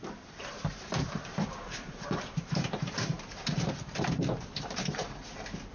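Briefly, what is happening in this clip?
Knocks, scrapes and rustling inside a wooden barn owl box as it is reached into.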